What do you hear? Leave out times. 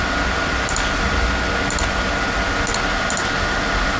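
Computer mouse buttons clicking: about nine irregularly spaced clicks, several in quick pairs, over a steady hiss with a faint high steady tone.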